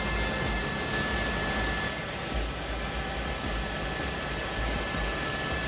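Helicopter cabin noise in flight: a deep, steady rumble with constant high whining tones on top.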